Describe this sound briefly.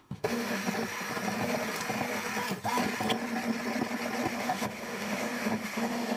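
Immersion stick blender running in cocoa batter in a glass bowl.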